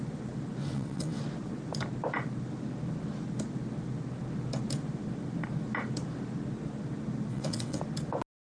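Scattered computer mouse clicks over a low steady hum, with two louder clicks as chess moves are made, about two and five and a half seconds in. The sound cuts out completely for almost a second near the end.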